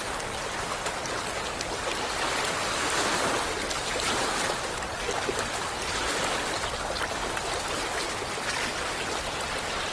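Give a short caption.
Steady rushing of running water, like a stream, swelling slightly now and then.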